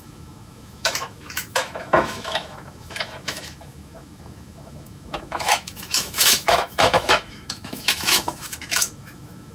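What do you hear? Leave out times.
Handling of craft tools and paper on a tabletop while setting up a Big Shot die-cutting machine.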